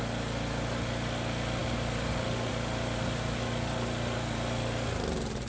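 Toro TimeMaster 30-inch mower engine running steadily after a pull-start, then slowing and stopping about five seconds in.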